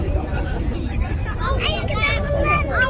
People hanging around a ice cream stand at Nallikari beach during the first proper summer weekend of 2020. Zoom H5 with default X/Y module.
Pohjois-Pohjanmaa, Manner-Suomi, Suomi, 24 May 2020